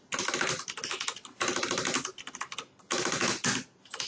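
Computer keyboard being typed on in three quick runs of keystrokes with short pauses between them.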